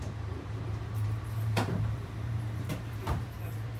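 Cabin noise inside a route bus: a steady low engine drone with a few sharp rattling knocks from the interior fittings, the loudest about halfway through.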